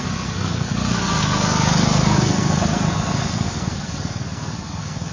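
A motor vehicle passing by, its engine rumble and road noise swelling to a peak about two seconds in and then fading away.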